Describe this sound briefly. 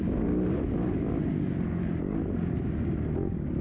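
Single-cylinder four-stroke engine of a TM EN300Fi 4T enduro dirt bike, heard from the rider's helmet camera while riding a dirt trail. The engine revs up and falls back again and again as the throttle opens and closes and the gears change.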